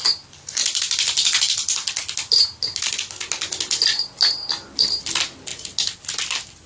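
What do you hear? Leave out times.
Budgerigar's feet pattering on paper maps as it walks about: quick, irregular runs of light tapping steps that stop and start.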